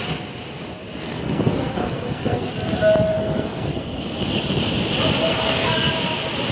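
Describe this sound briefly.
Rough monsoon surf breaking and churning on a beach, a loud continuous rumble and hiss of waves with wind.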